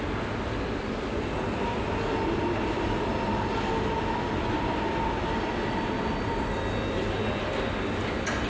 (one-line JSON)
{"title": "Stadt-Mitte, Düsseldorf, Deutschland - Düsseldorf, Stilwerk, second floor", "date": "2012-11-06 17:30:00", "description": "Inside the Stilwerk building on the second floor of the gallery. The sound of people talking and moving and the bell and the motor of the elevators in the open modern architecture.\nThis recording is part of the exhibition project - sonic states\nsoundmap nrw - topographic field recordings, social ambiences and art places", "latitude": "51.22", "longitude": "6.78", "altitude": "47", "timezone": "Europe/Berlin"}